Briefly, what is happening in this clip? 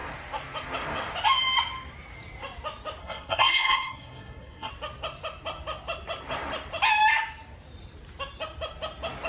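A chicken cackling.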